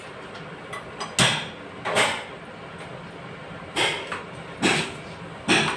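A series of sharp knocks and clacks in a kitchen, about six of them, some about a second apart, over a steady low hiss.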